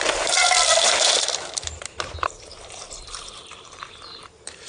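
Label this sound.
pouring water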